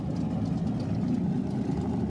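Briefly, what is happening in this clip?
Several sedan race cars' engines running at low revs with occasional blips of throttle as the cars roll past slowly on dirt, a steady overlapping engine sound.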